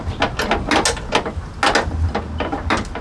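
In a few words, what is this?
ratchet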